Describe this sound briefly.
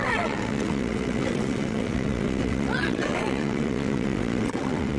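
Tennis rally on grass.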